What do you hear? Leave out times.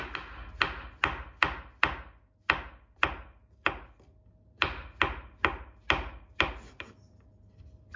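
Santoku knife slicing button mushrooms on a wooden cutting board.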